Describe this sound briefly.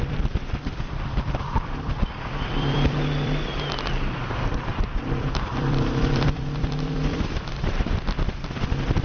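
1990 Mazda Miata's 1.6-litre four-cylinder engine driven hard, its revs rising and falling again and again as the car accelerates and lifts through an autocross course. Wind buffets the microphone the whole time.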